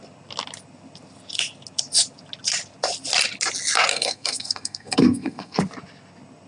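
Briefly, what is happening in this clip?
Handling noises: irregular clicks, snaps and crinkly rustles as a cardboard phone box is moved and a plastic SIM card is taken out and fitted into a Samsung Galaxy Nexus.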